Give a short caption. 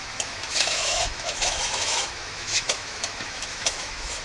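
Handling noise.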